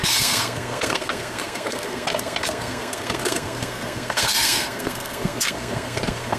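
Cordless drill whirring in short bursts as it backs screws out of a plywood mounting board: two quick bursts at the start, another about four and a half seconds in and one near the end. Clicks and knocks of handling fall in between.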